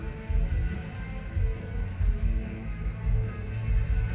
Huashan 1914 Creative Park - Soundwalk
Holiday crowds, Sound Test, Sony PCM D50 + Soundman OKM II
Taipei City, Taiwan